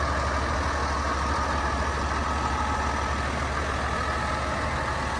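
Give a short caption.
Komatsu D65PX-17 crawler dozer's diesel engine idling steadily.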